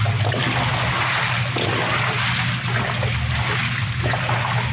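Shallow water trickling and splashing as hands and a plastic scoop work through a tank crowded with live stinging catfish, with small splashes scattered throughout and a steady low hum underneath.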